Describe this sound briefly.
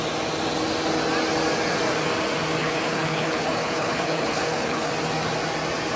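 Several radial air movers running together: a steady rush of blown air over a low, even motor hum.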